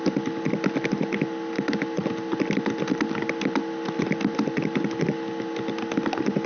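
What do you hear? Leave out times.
Typing on a computer keyboard.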